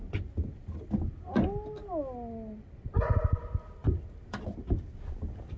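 A small child's rubber boots knocking and scuffing on wooden deck boards as he walks. A long voice-like call falls in pitch about one and a half seconds in, and a short, harsher call follows about a second later.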